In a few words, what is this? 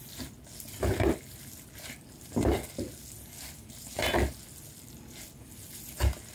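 chopsticks on bowl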